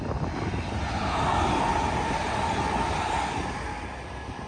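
Distant electric passenger train running along the line, its rolling noise and a steady whine swelling from about a second in and fading toward the end. Wind buffets the microphone throughout.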